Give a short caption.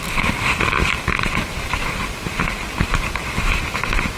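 Mountain bike rolling over a bumpy leaf-covered dirt singletrack: a steady low rumble of tyres and wind, with irregular rattles and knocks from the bike over bumps.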